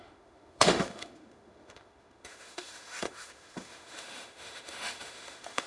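Two sharp knife stabs striking a cheap stab-proof vest panel with metal plates inside, one at the start and one about half a second in; the blade does not go through. Then rustling and small clicks as the panel's fabric cover is handled and pulled open.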